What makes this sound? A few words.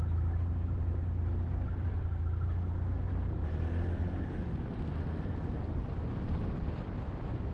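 ATV engine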